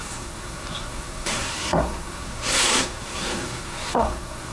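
Small wooden boards being handled and set down on a cutting mat: a knock about two seconds in, a short rub or slide a moment later, and a sharper knock near the end as a steel square is set against the glued wood.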